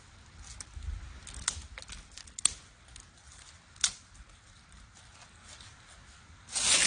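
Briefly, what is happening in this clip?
Dry twigs being snapped by hand into kindling: a scattered series of sharp cracks, with stretches of rustling and scraping as the sticks are handled and broken, among dry leaves.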